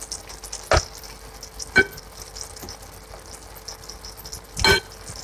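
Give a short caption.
Kitchen tongs clinking against the steel pan and a glass bowl as meatballs are lifted out of the sauce and set down.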